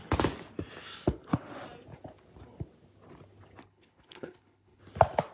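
Hoover front-loading washing machine in its wash phase, wet laundry tumbling in the slowly turning drum with irregular soft thumps and clicks, the loudest pair about five seconds in, over a faint steady low hum.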